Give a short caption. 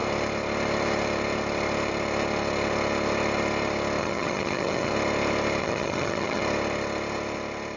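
Small gas engine on a jon boat's outboard drive, running under way.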